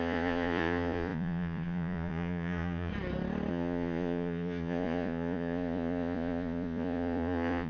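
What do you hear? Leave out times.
Motocross bike engine being ridden hard on a dirt track, the revs repeatedly climbing and falling as the rider accelerates and backs off.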